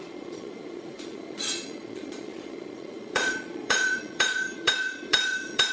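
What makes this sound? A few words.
hammer on anvil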